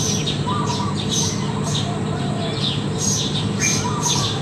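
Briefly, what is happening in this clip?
Dawn chorus of many small birds chirping continuously in high, quick notes.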